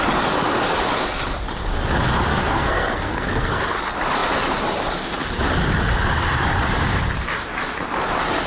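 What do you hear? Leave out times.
Skis carving and scraping over packed snow through a series of turns, each turn a swell of hiss, with wind rushing over the camera microphone.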